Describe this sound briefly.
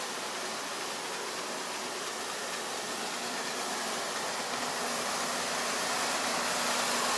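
Combine harvester engine and threshing machinery running steadily while it cuts lodged rice.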